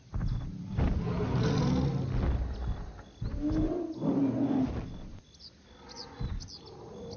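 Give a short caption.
A series of big-cat-like animal roars and growls, heard as separate calls of varying length with short pauses between them.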